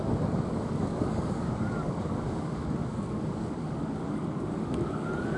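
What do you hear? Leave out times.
Jet engines of a Boeing 787-9 airliner at takeoff power as it lifts off and climbs, a steady roar with a faint rising whine.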